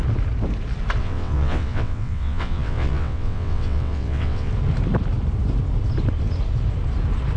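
Wind buffeting the microphone of a camera riding on a Stromer ST2 speed pedelec, a loud, steady low rumble with a scattering of short sharp clicks and knocks.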